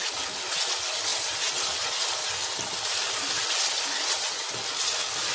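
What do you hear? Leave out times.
Tomato-and-spice masala sizzling steadily in hot oil in a stainless steel pot as it is fried and stirred with a wooden spoon.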